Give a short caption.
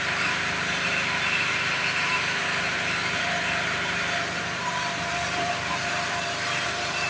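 A steady mechanical hum with a few held tones, engine-like, running without a break.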